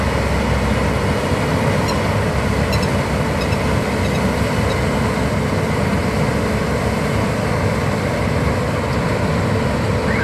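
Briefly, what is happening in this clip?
NS29 mini combine harvester running steadily as it cuts wheat, making a constant machine drone.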